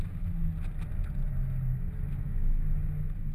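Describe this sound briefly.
2006 Pontiac Solstice's 2.4-litre four-cylinder engine revving hard and easing off again and again through an autocross run, its pitch rising and falling with each burst of throttle, heard from the open cockpit with the top down.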